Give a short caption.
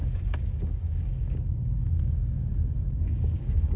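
Car driving on wet pavement, heard from inside the cabin: a steady low rumble.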